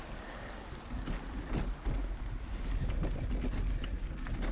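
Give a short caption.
Wind buffeting and rumbling on a handlebar-mounted GoPro Hero 8's microphone as a mountain bike descends a trail in the rain, with frequent sharp clicks and rattles from the bike over rough ground.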